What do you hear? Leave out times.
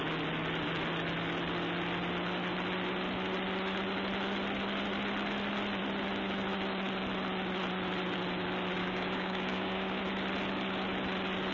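Motorcycle engine running at a steady cruise, heard from on board over a constant rush of wind.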